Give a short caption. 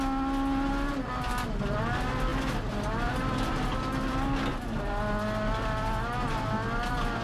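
Honda Civic Type-R rally car's four-cylinder engine at full throttle, heard from inside the cabin: the pitch climbs through each gear and drops back at every shift, again and again. A steady rush of tyres on gravel runs underneath.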